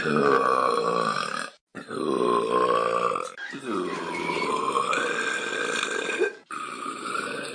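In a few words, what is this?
burp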